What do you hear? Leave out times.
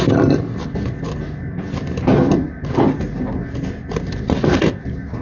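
Kitchen handling: separate knocks and clatter of dishes and packaging being moved and set down.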